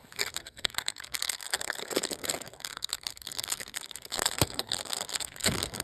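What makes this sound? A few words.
paper towel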